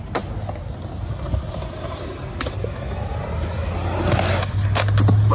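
Skateboard wheels rolling over concrete: a low rumble that gets louder toward the end, with several sharp clacks as the board hits joints and bumps in the surface.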